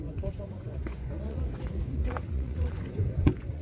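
Indistinct background voices over a steady low rumble, with a few short clicks and knocks from handling the car body. The sharpest click comes about three and a half seconds in, as a rear door is opened.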